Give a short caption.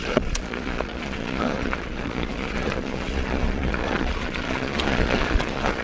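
Mountain bike riding down a rocky trail: tyres crunching and rolling over rock and gravel, with many sharp knocks and rattles from the bike over the bumps, and a low rumble of wind on the microphone.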